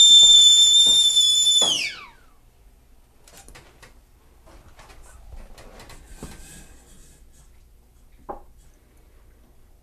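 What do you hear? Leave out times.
A high, steady whistle that grows a little louder.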